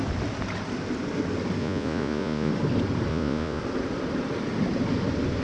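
Water of a small stream rushing over rocks close by, a steady, even noise.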